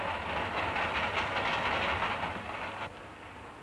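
A steady hissing rush with a faint rapid rattle in it, which cuts off abruptly about three seconds in.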